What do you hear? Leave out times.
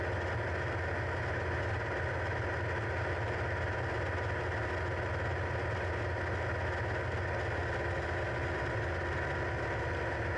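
Single-engine propeller airplane's engine and propeller running steadily in flight, heard from inside the cockpit.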